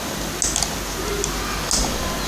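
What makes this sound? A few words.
computer mouse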